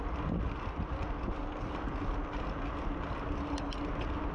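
Wind buffeting the microphone and tyre noise of a bicycle rolling along a paved road, with a faint steady hum underneath. Two brief high chirps come a little under four seconds in.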